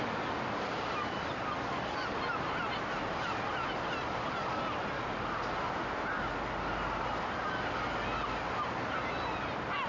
R. do Ouro, Porto, Portugal - Early morning in the Douro
This recording was captures in the early morning (6am) by the side of the Douro river, between the cities of Porto and Vila Nova de Gaia.